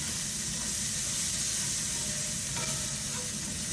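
Diced onions and minced garlic sizzling steadily in hot grapeseed oil in a skillet while a slotted spatula stirs them around the pan. One light click about three seconds in.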